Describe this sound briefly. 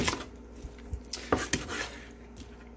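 Chinese cleaver cutting through a Cornish hen's backbone.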